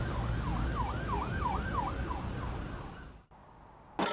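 A faint emergency-vehicle siren wails rapidly up and down, about three sweeps a second, over outdoor background noise, fading out about three seconds in. Near the end a desk telephone starts ringing loudly.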